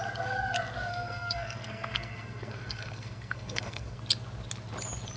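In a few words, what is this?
rooster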